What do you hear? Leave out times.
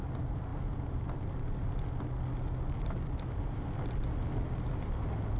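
Land Rover driving through a flooded road: a steady rush of water and spray.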